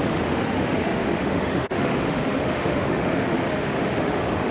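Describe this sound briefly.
Ocean surf breaking on a reef.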